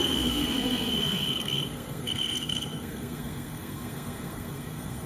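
Haas VF-0E CNC mill's spindle spinning down, its motor whine falling in pitch as the speed drops. A steady high tone stops about one and a half seconds in, and a quieter steady hum from the machine remains.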